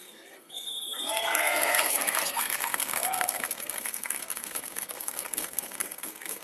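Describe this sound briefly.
Referee's whistle: a short peep.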